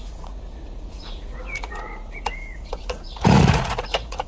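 Solo 611 twin-cylinder two-stroke chainsaw being pull-started: after a few small handling clicks, the engine fires briefly on a pull about three and a half seconds in and dies away within about half a second.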